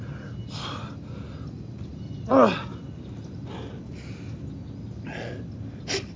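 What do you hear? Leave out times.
A winded man breathing hard between push-up reps.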